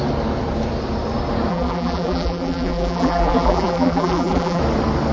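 Street traffic: a steady low engine hum that swells slightly about three and a half seconds in.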